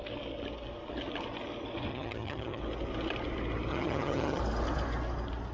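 A dump truck passes close by, its diesel engine rumble swelling to loudest about three and a half to four and a half seconds in and then fading. Under it runs the steady noise of mountain bike tyres on a dirt road, with scattered small clicks of grit.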